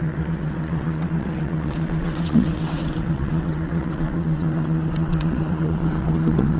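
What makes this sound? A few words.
boat motor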